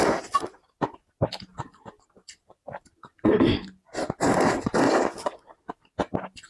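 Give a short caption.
Noodles being slurped and chewed close to the microphone, in repeated bursts with short pauses between them.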